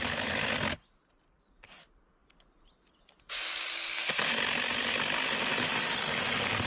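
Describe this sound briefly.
AOSTOK 6-inch cordless mini chainsaw (21 V battery) running and cutting into a branch in three runs.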